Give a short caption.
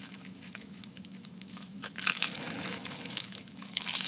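Close-miked chewing and crunching of a Jamaican beef patty's flaky, browned pastry crust.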